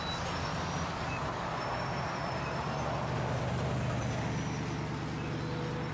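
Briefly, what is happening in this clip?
Loaded grain train of covered hopper cars rolling past at steady speed: a continuous rumble of wheels on rail with scattered short, high squeals from the wheels, mixed with a car driving by on the wet road.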